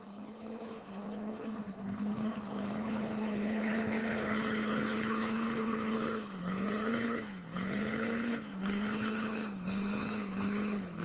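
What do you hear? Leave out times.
Diesel pickup trucks doing burnouts: each engine is held at high revs while the rear tires spin, giving a steady high engine note.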